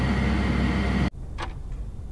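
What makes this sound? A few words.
hum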